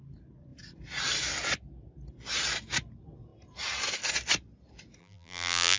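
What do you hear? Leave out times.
A spring-steel butterfly knife blade slicing through a block of green foam in about nine short, scratchy strokes.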